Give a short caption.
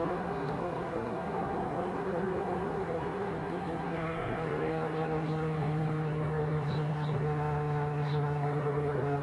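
ACA P-50 outdoor warning siren sounding its steady alert tone during a test, several notes held together and drifting slowly a little lower in pitch.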